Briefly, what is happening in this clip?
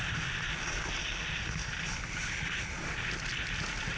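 Wind buffeting a GoPro action camera's microphone while sliding downhill, over the steady hiss and scrape of edges running on packed snow.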